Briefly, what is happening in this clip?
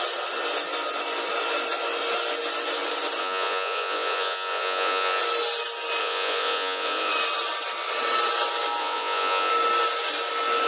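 Evolution S380CPS metal-cutting chop saw with a 15-inch low-RPM blade, running steadily at speed while the blade is fed slowly through 3-inch, 1/8-inch-wall tubing on a 45-degree cut.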